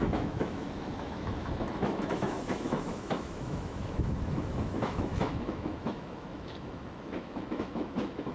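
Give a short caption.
Passenger train running past on the curve, its wheels clicking over the rail joints in a quickening patter.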